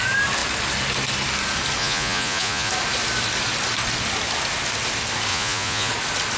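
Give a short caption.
Steady hiss of light rain and dripping water on wet pavement and grass, with a few faint ticks of drops and a couple of faint bird chirps.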